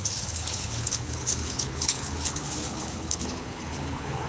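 A pit bull on a leash walking and sniffing along leaf-strewn pavement, with scattered light clicks and jingles, over a steady low rumble.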